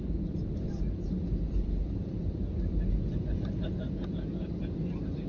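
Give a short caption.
Airliner cabin noise during taxi: a steady low rumble from the jet engines at taxi power and the aircraft rolling along the taxiway.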